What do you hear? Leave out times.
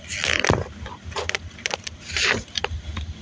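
Kittens scrambling and pawing over plastic containers and a plastic sheet.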